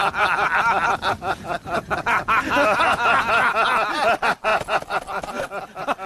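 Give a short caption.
Several men laughing loudly together in quick, repeated ha-ha pulses, without a break.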